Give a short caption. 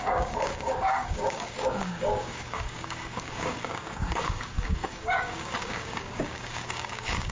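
Bubble-wrap packaging crinkling and crackling as hands pull it off a small cardboard box.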